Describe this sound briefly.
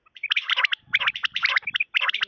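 Common quail (batair) calls from a hunting lure recording, played to draw quail into nets: rapid runs of short, high notes repeated almost without pause, with only brief breaks.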